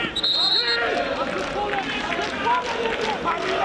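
Match sound from a football stadium: several voices shouting over one another, with a referee's whistle blown once briefly about half a second in.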